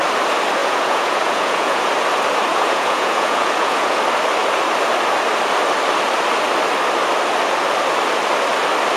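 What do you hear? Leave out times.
Whitewater rushing through a river's standing wave: a steady, even noise of churning water without breaks.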